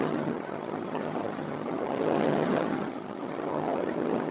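Waves and wind rushing as a steady noise that swells and eases a couple of times, then fades out near the end.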